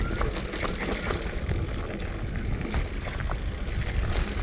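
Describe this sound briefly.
Mountain bike rolling fast down a dirt singletrack: tyres running over dirt and roots, the bike rattling and clicking over bumps, with wind buffeting the microphone.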